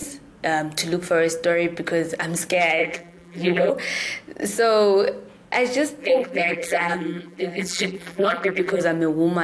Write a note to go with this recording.
Nothando Mpofu, the station’s community liaison and advocacy officer tells about the challenges of women in the media.